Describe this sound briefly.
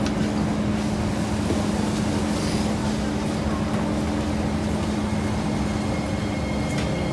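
Kawasaki C151 electric multiple unit running along the line, heard from inside the car: a steady rumble with a low hum.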